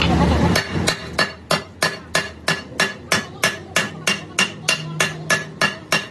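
Chipping hammer knocking slag off a fresh weld bead on a Toyota pickup's steel rear axle housing tube: a steady run of sharp, ringing metal strikes, about three a second. The strikes start about half a second in, after a hiss that dies away.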